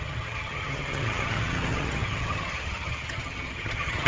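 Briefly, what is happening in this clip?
A motor vehicle's engine running close by.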